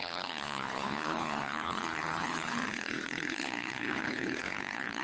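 Motocross bike's engine revving hard through a turn, its pitch rising and falling with the throttle, then settling to a steadier, harsher note as it passes.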